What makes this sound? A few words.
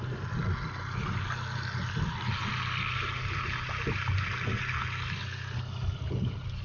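hose water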